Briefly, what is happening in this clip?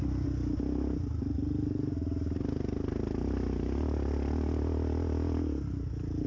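Yamaha Raptor quad's engine running hard through a race, heard from the rider's seat.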